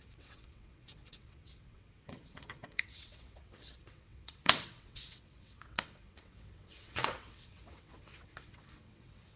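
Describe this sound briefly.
Pen writing on paper, with scattered small ticks and scratches and a few louder scuffs and clicks of the paper sheet being handled.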